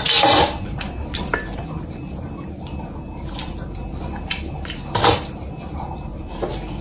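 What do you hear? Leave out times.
Chopsticks clicking and scraping on a ceramic plate as noodles are eaten, in quick runs of sharp clicks.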